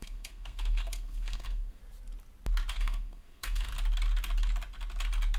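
Typing on a computer keyboard: two runs of rapid key clicks with a pause of about a second and a half between them, and a low rumble beneath the keystrokes.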